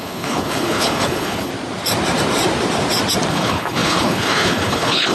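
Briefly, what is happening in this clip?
Pencil scratching faintly on paper in several short sketching strokes, with brief pauses between them.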